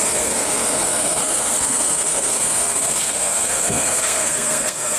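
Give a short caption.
Steady, high-pitched hiss of rushing air, with a few faint ticks now and then.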